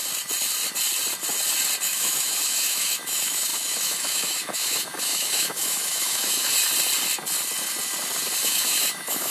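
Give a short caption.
Wood lathe spinning a glued-up blank of bamboo chopsticks and epoxy resin while a hand-held turning tool cuts into it: a steady hissing scrape with scattered brief clicks.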